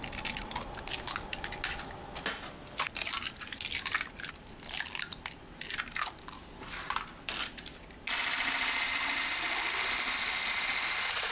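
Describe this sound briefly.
Eggs cracked one after another into a metal mesh strainer: a quick, irregular run of sharp shell cracks and clicks.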